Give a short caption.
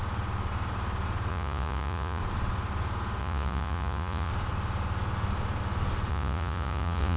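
1948 GMC Silversides PD3751 bus on the move, its Detroit Diesel 6-71 two-stroke diesel running steadily under way, heard from inside the cab together with road noise. A low drone.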